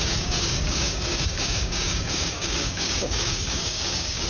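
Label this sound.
steam locomotive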